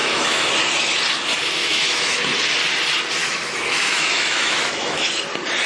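Miele Compact C2 Cat and Dog canister vacuum running at full suction, a steady rushing whine that wavers a little as the nozzle draws up small foil-like flakes of debris.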